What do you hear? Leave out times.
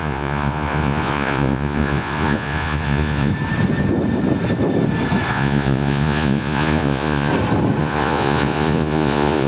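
Boeing 747-400 airliner passing low on landing approach.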